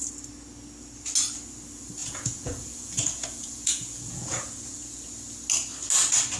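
Scattered metal clinks and taps of a spoon and spice box against a stainless-steel Instant Pot inner pot as mustard seeds are added to hot oil, over a faint steady low hum.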